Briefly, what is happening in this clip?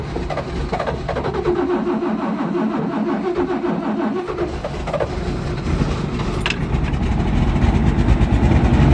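Old Toyota Land Cruiser's carburetted engine cranking on the starter after a long lay-up, primed with fuel poured straight into the carburettor.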